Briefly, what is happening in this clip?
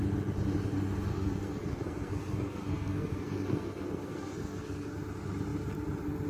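Kubota DC60 combine harvester's diesel engine running steadily while it cuts rice, a constant low hum.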